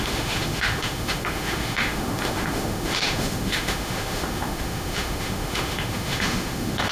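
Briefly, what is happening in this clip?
Folded paper origami units crinkling and clicking in the hands as one unit is pinched together and worked into another with a thin flat tool: irregular short crackles and taps.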